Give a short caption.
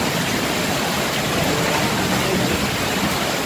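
Steady hiss of light drizzling rain on a corrugated metal roof.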